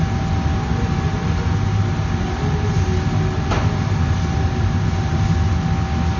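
Steady low rumble of a commercial kitchen's exhaust hood and wok-range equipment running, with a faint constant whine over it. A single sharp knock sounds a little over halfway through.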